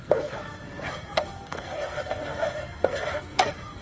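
Plastic spatula scraping and knocking around a nonstick frying pan as chopped garlic sizzles in oil, with sharp knocks a few times through the stirring.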